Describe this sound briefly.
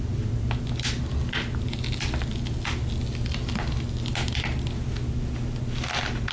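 Plastic piping bag crinkling and crackling in the hand as it is squeezed to pipe out thick slime.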